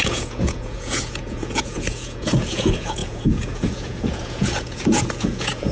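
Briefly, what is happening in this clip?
Football trading cards being flipped through by hand: irregular soft ticks and brief rustles as card edges slide and snap against one another.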